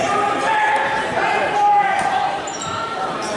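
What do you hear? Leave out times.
Sounds of a youth basketball game in a gym: a basketball bouncing on the hardwood court, with many voices of players and spectators calling out over each other, echoing in the large hall.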